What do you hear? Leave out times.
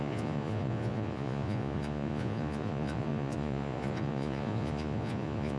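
Steady low hum of background machinery, with scattered light clicks and taps of metal parts being worked by hand.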